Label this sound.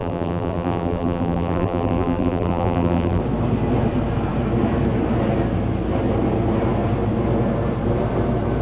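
engine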